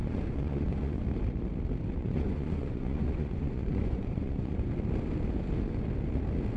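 KTM 1290 Super Adventure's V-twin engine running steadily at cruising speed, with wind noise on the microphone.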